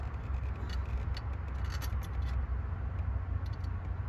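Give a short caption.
Light metal clicks and clinks as a new water pump is handled and pressed into place against the engine block over its gaskets, over a steady low rumble.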